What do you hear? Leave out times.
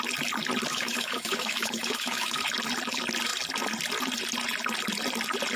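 A steady stream of water pouring from a bamboo spout and splashing into a shallow pool.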